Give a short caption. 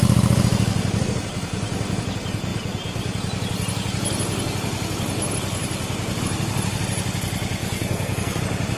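Suzuki V-Strom 650's V-twin engine running at low speed.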